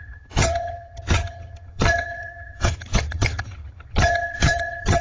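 Suppressed 9mm Glock 43X MOS pistol with a SilencerCo Omega 9K firing about nine 115-grain FMJ rounds at an uneven pace, some in quick succession. Most shots are followed by the ringing ding of a hit steel target.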